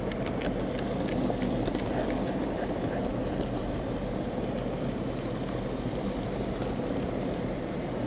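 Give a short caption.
HO-scale model tram running along its track: the steady whir of its small electric motor and gearing with wheels rolling on the rails, and occasional light clicks.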